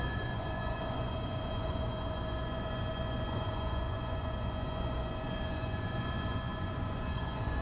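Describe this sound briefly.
Helicopter turbine engine and rotor heard inside the cabin in flight: a steady low rotor drone under several steady whining tones.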